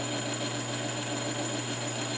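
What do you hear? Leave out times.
South Bend metal lathe running under a facing cut.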